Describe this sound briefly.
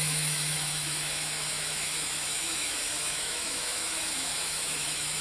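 Syma S107 coaxial RC helicopter's small electric motors and twin rotors whirring steadily in flight, the hum swelling and easing a little.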